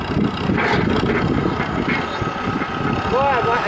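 Farm tractor with a front dozer blade running as it drives closer over stubble, its engine noise mixed with frequent light rattles and knocks, and people's voices over it.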